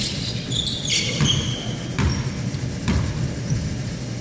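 Basketball bouncing on a hardwood gym floor in a few low thumps about a second apart, with short high squeaks of sneakers on the floor in the first second or so.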